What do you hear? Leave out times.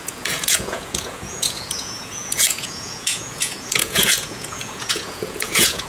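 Steel hand tools clinking and scraping against the iron stator core and casing of an old electric motor as the copper windings are gripped with pliers and pried out of the slots. Irregular sharp metallic clicks and taps, a few at a time, with short pauses between.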